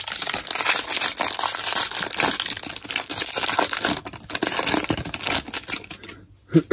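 Foil wrapper of a Topps baseball card pack crinkling and tearing as hands pull it open, a run of small crackles for about six seconds. Near the end there is a short, louder rubbing sound as the stack of cards slides free.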